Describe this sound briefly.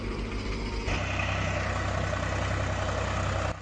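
Steady engine idling, its pitch and level switching abruptly several times.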